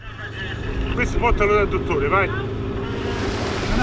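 Several people shouting and calling out over one another above the steady drone of a boat engine. The calls die away after about two and a half seconds, leaving the engine.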